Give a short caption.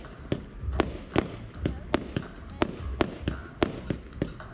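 Aerial fireworks firing and bursting in quick succession.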